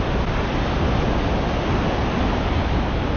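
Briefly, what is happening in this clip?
A large waterfall heard up close: a loud, steady roar of rushing, crashing water.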